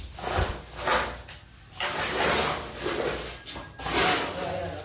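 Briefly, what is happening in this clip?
Mason's trowel scraping and spreading wet cement mortar for a floor-tile bed, in a series of rough scraping strokes.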